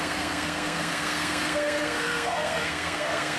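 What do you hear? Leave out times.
Heavy diesel engine of road-works machinery running steadily at constant speed.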